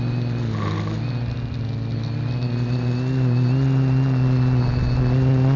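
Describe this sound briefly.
Reptile Aphid X450 quadcopter's motors and propellers, heard from the camera on board as a steady pitched hum.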